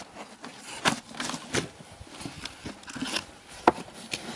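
Long cardboard box being opened by gloved hands: cardboard scraping and rustling, with a string of short taps and knocks. The sharpest come just after the start and about four seconds in.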